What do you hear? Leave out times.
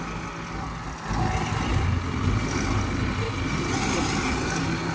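Diesel engines of heavy machinery, a mobile crane and an excavator, running steadily near idle.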